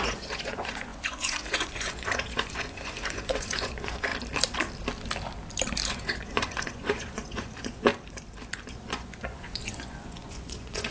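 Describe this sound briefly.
A person chewing food close to the microphone with her mouth closed: many irregular wet smacking clicks.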